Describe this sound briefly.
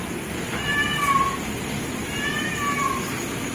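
Kitten meowing.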